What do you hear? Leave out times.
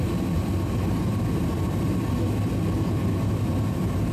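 Airliner cabin noise on the landing approach: a steady low rumble of engines and airflow heard from a window seat, with a faint steady whine above it.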